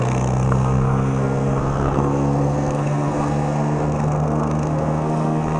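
1975 Kawasaki KZ400 parallel-twin motorcycle engine running at a steady cruise with wind rushing past.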